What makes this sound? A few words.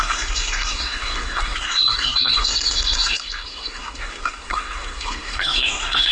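birdsong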